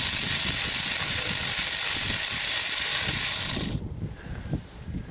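Cordless electric ratchet spinning out a transmission oil-pan bolt, running steadily for about four seconds and then stopping suddenly. A few soft, low knocks of handling follow.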